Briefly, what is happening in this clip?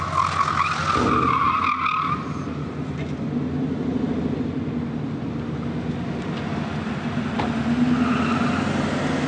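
Subaru WRX tyres squealing as the car is pushed hard through autocross cone turns.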